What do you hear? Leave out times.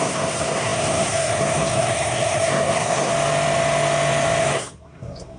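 Orion Superjet 100S electric pressure washer running, its pump humming under a loud steady hiss of the water jet from a multifunction adjustable nozzle.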